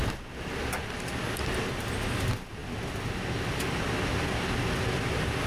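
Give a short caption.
Steady rumble and rush of an Airbus A320's engines, airflow and landing gear heard inside the cockpit as the airliner rolls along the runway.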